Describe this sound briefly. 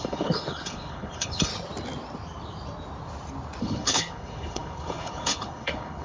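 Scattered metallic clunks and clicks of hand tools and parts on the differential housing and its mounting.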